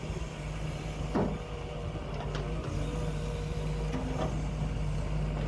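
Doosan DX140W wheeled excavator's diesel engine running steadily, with a steady whine from about two and a half seconds in. Its bucket knocks on loose rock three times, the loudest about one and a half seconds in.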